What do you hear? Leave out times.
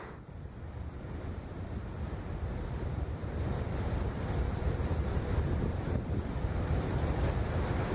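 Wind buffeting the microphone over the rush of water from a boat's wake, with a low rumble underneath.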